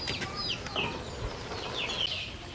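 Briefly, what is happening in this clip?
Small songbirds chirping in bamboo.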